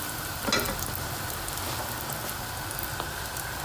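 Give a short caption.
Albanian fried-dough squares (petulla) deep-frying in a pan full of hot oil.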